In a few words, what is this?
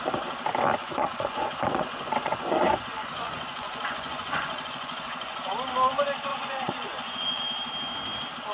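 scooter engine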